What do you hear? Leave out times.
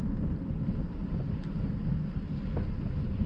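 Wind buffeting the microphone and tyre rumble while riding a bicycle along a concrete road: a loud, steady low rumble.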